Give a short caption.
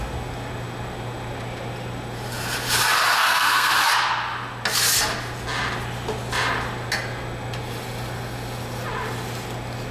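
Steel drywall knife scraping wet filler across a ceiling seam during a skim coat.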